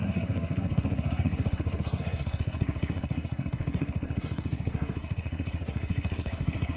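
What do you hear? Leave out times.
Yamaha XMAX300 scooter's single-cylinder four-stroke engine idling through a PR2 aftermarket exhaust muffler, loud with a steady, even pulsing beat. It is played as a sound test of the new exhaust.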